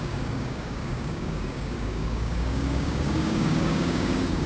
Boulevard Saint Germain - Traffic cop Boulevard Saint Germain
Traffic with traffic cop Boulevard Saint Germain, Paris.